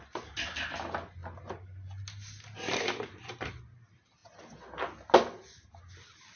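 Plastic housing of a Samsung vacuum cleaner being handled and shifted on a wooden floor: scattered knocks, clicks and scraping, with one sharp knock about five seconds in.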